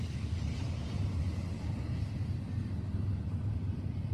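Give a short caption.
BNSF double-stack intermodal well cars rolling past close by: a steady low rumble of steel wheels on rail.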